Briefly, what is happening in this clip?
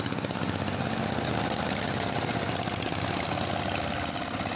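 Long-tail boat engine running steadily with a fast, even knock.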